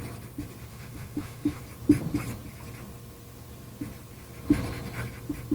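Dry-erase marker writing on a whiteboard: faint, scattered short strokes and taps of the felt tip, in small bursts as letters are formed.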